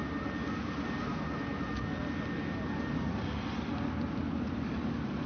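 Steady aircraft engine noise: a low, even rumble with a thin high whine that fades out about three seconds in.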